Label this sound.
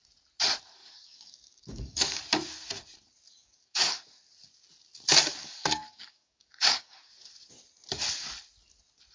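shovel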